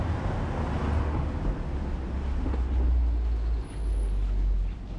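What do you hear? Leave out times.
A road vehicle passing on the street.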